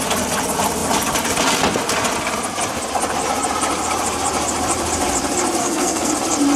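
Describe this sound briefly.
Small piston-engine helicopter running on the ground, its engine and turning rotor making a fast, even mechanical rattle.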